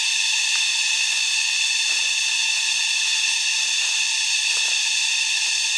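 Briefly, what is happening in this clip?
Loud, steady, high-pitched buzzing chorus of cicadas in the forest canopy, with faint crunching of footsteps in dry leaf litter beneath it.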